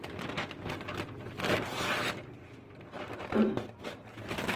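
Loose plastic sheeting crinkling and rustling in several bursts, the loudest about two seconds in.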